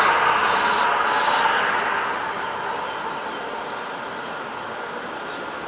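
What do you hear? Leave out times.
Cloth rubbing and brushing right against the microphone, a rough rustle that swells and fades in several long waves.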